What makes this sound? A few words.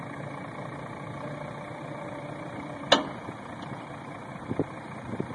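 tractor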